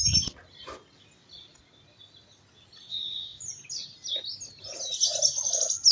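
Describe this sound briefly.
Black coturnix quail chirping in short, scattered calls.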